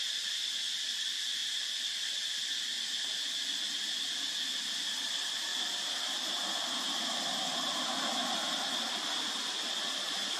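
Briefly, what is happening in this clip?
Loud chorus of cicadas: a steady, shrill, unbroken high-pitched drone.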